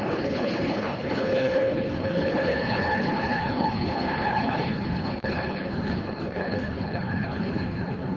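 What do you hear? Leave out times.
Embraer E195-E2's two Pratt & Whitney PW1900G geared turbofans as the airliner flies over and climbs away: a steady rushing jet noise.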